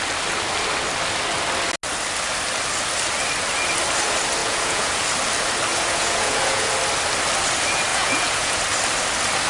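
Shallow river riffle: water rushing and babbling over rocks as a steady hiss, broken off for an instant about two seconds in.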